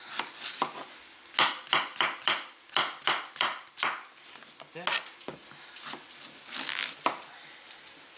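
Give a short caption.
Kitchen knife chopping courgette into chunks on a wooden cutting board.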